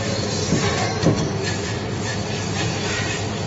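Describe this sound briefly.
Soft kitchen handling sounds: a silicone spatula scooping butter from a plastic tub and spreading it in a nonstick frying pan.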